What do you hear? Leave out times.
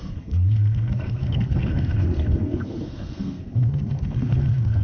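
Diver breathing underwater through a scuba regulator: a short inhale hiss.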